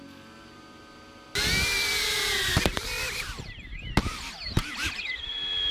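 Reptile Cloud 149 HD cinewhoop's brushless motors and props spinning up hard about one and a half seconds in after a quieter start, the whine rising and falling with throttle, with a few sharp clicks, then settling into a steady high whine. Heard from the camera riding on the drone.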